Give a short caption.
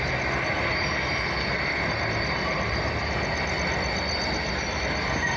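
A steady low rumble of vehicle noise under an even hiss, with no distinct events.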